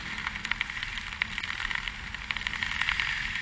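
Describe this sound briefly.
Wind rushing over a helmet camera's microphone during a parachute descent under canopy.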